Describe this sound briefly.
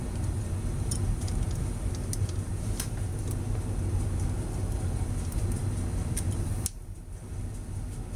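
Steady low rumble in the background, with small scattered clicks and rattles of wires and a metal helping-hands clamp being handled on a workbench.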